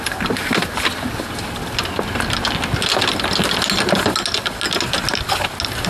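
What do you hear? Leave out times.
Golf clubs clattering and clinking against one another as they are shuffled around in a golf bag.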